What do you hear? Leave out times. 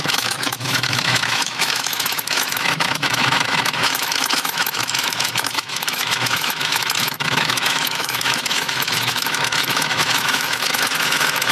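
Royal Sovereign FS-500 electric coin sorter running with a full hopper: a dense, continuous clatter of coins rattling through the sorting track and dropping into the coin tubes, over the low hum of its motor.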